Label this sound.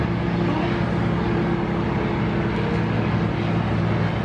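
motorcycle engine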